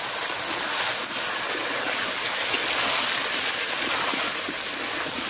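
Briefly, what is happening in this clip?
Pointed gourd pieces sizzling in hot oil in an iron wok, just after being tipped in.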